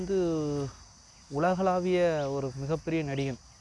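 A goat bleating three times in long, wavering calls, over a steady high-pitched insect chirr.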